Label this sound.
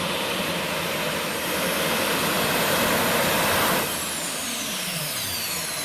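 pulling tractor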